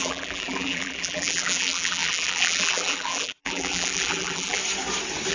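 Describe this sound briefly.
Water poured from a plastic dipper over a toddler's head, rushing and splashing steadily.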